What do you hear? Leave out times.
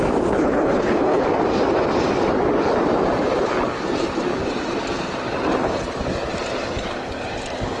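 De Havilland Tiger Moth biplane engines and propellers.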